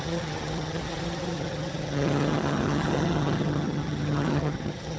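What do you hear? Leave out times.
Electric motor and propeller of a radio-controlled model plane droning at a steady pitch, heard from the plane's onboard camera.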